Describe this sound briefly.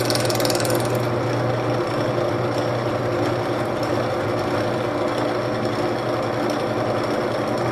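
A shop-built wood lathe for banjo rims switched on and running steadily with a hum, turning a wooden banjo rim. The cutting tool cuts into the wood in three spells, each adding a hiss over the motor, as the rim is trimmed down toward the size for fitting the tone ring.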